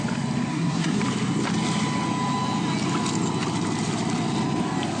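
A small motor drones steadily, with a thin whine above it. There are two light knocks about a second in, and a louder burst of noise near the end.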